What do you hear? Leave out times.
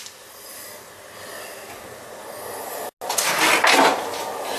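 Kitchen handling noises as chopped vegetables go into a roasting pan.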